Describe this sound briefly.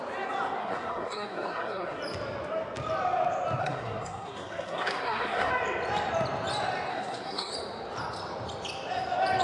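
Basketball being dribbled on a hardwood court during live play, with short, repeated bounces amid voices shouting and calling in a large hall.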